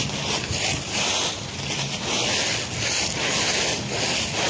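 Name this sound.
dry leaves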